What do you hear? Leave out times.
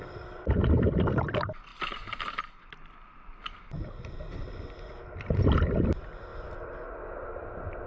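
Scuba diver's regulator breathing heard underwater.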